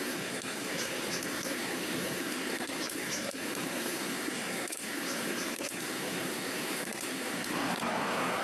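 Wood campfire crackling, with scattered sharp pops over a steady rushing hiss. About seven and a half seconds in, the pops stop and the hiss turns louder and brighter.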